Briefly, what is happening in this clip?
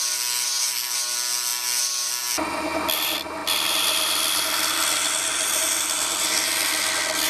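A rotary tool whines steadily as a small washer spun on its mandrel is sanded against abrasive paper.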